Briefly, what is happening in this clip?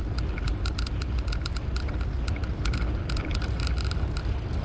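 Bicycle ride heard from the rider: steady wind buffeting the microphone with tyre rolling noise, and scattered light clicks and rattles from the bike.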